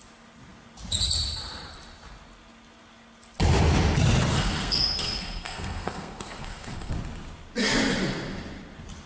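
Thumps, clicks and brief squeaks from players moving about a table tennis court between points. The loudest is a sudden thump about three and a half seconds in that rings on in the large hall.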